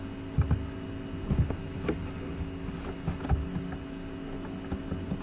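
Steady electrical hum in the recording, with several soft knocks and clicks spread through it.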